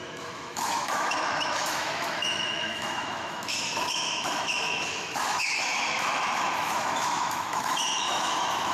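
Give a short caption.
One-wall handball singles rally in an echoing indoor hall: the small rubber ball slapping off hands and the wall, and sneakers squeaking on the court floor, with voices in the background.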